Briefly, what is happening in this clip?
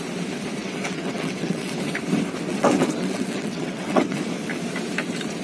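Car cabin noise while driving slowly on a gravel road: a steady engine and tyre rumble, with scattered small ticks and crunches from the gravel.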